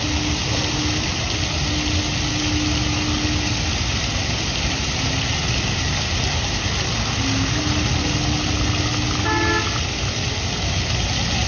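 Water jets of a large illuminated fountain spraying and splashing back into the basin: a steady rushing hiss. A low steady hum fades in and out under it, and a short pitched sound with several tones stands out about nine and a half seconds in.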